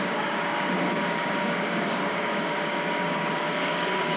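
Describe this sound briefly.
Steady background hiss with a thin, steady electrical whine running through it: recording noise of a desk microphone.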